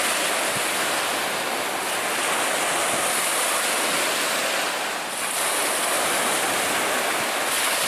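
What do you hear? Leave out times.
Rushing whitewater of the Niagara River rapids, a steady noise of churning water, with wind buffeting the microphone now and then.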